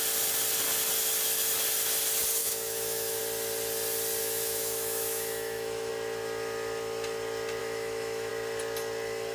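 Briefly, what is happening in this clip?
Plasma cutter cutting a hole in steel plate.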